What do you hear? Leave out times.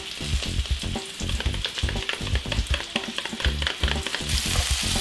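A spoon stirring and scraping mayonnaise and ketchup together in a small glass bowl, with quick clicks over the steady sizzle of frying.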